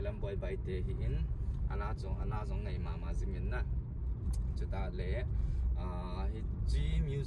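Steady low road and engine rumble inside a moving car's cabin, with a man talking over it throughout.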